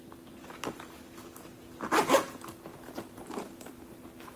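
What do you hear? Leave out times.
Leather handbag being handled and unzipped: scattered soft clicks and rustles.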